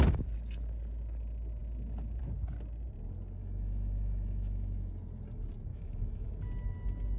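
Steady low rumble of a running motor vehicle, with a single sharp knock just after the start.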